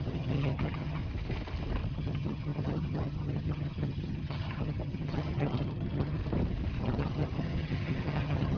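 Wind rushing over a GoPro head camera's microphone during a fast mountain-bike descent on a dirt trail, with the tyres rumbling and the bike clattering over bumps.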